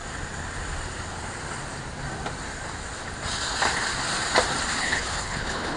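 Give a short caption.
Steady rushing noise and rubbing on a small keychain camera's microphone as it is carried on foot.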